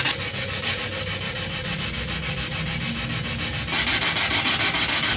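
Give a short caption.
Spirit box sweeping through radio stations: a steady hiss of static chopped into rapid, even pulses.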